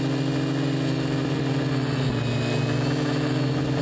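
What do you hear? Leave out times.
DJI F450 quadcopter's DJI 2212/920kv brushless motors and 10x4.5-inch props humming steadily in flight, heard from a camera on the frame right beside the spinning props.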